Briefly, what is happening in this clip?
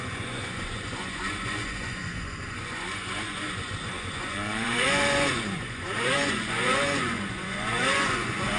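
2002 Polaris 440 Pro X snowmobile's two-stroke twin engine revving up and down while being ridden.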